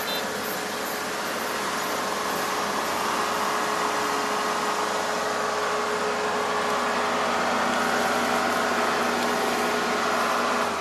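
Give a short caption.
Four-row combine harvester cutting and threshing rice, its engine running steadily under load with the machine's rattle and hiss.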